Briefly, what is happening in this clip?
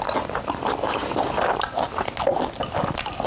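Close-miked chewing of a mouthful of rice and kimchi: wet smacking and crunching bites in an irregular stream, with a spoon scraping the rice bowl at times.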